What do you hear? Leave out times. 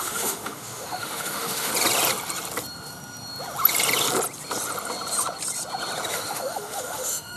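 Axial SCX10 RC crawler's electric motor and drivetrain whining, its pitch wavering as the throttle is worked while it crawls through mud, with several louder surges.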